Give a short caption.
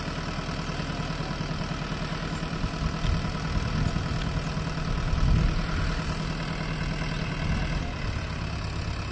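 Farm tractor's diesel engine running steadily while its hydraulic tipping trolley raises the bed and dumps a load of soil.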